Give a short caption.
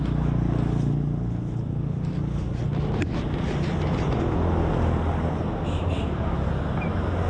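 Roadside traffic: motorbikes and other vehicles running past on the road.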